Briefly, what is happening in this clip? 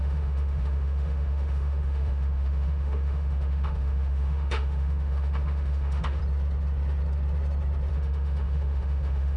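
Old side-loader log truck's engine idling, a steady low hum that holds even throughout.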